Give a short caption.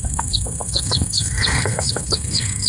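A newly hatched chick peeping, a steady run of short, high, falling cheeps, with the broody hens clucking softly beneath. Faint throughout.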